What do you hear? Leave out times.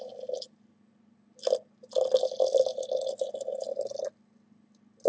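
Boiling water poured in a thin stream into a ceramic teapot over tea leaves, in three pours with short pauses between them.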